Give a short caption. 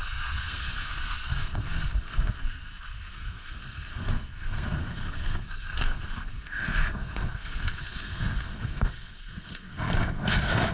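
Skis sliding and scraping over packed, tracked snow, with wind rumbling on the microphone.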